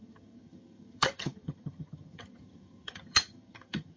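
Small hard-plastic toy figures and playset pieces clicking and tapping as they are handled, a few separate sharp clicks, the loudest about three and a half seconds in.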